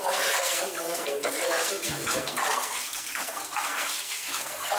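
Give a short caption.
Rubber boots wading through shallow water, with steady, irregular splashing and sloshing at each step.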